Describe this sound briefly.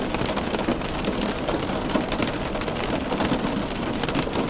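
Steady rain on a window pane, a continuous patter with many small taps of drops on the glass.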